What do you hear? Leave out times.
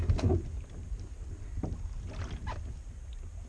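Kevlar canoe being pushed off from shore and boarded: water sloshing against the hull with scattered knocks and bumps, over a steady low rumble.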